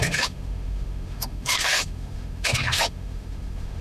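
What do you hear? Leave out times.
Hands rubbing coarse salt into raw pork strips and setting them on a wooden cutting board.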